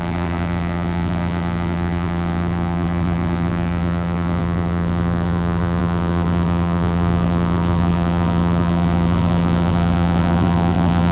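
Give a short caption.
Toro ProCore walk-behind aerator running steadily.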